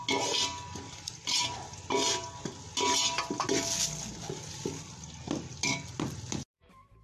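Kitchen knife clinking and scraping against a steel bowl and plate while radish is cut: about a dozen irregular sharp clinks, several with a short metallic ring. It cuts off suddenly near the end.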